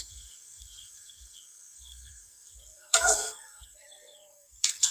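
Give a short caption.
Oil sizzling softly in a metal karahi during deep-frying, with about a dozen sharp clinks and knocks of a metal skimmer and other utensils against the pan, scattered through.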